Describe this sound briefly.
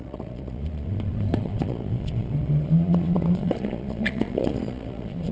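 Tennis racket striking the ball.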